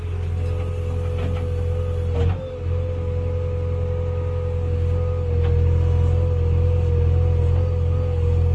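JCB 3DX backhoe loader's diesel engine running under load, heard from inside the cab, with a steady whine and a few knocks as the backhoe arm swings and the bucket digs. The engine gets louder about five and a half seconds in.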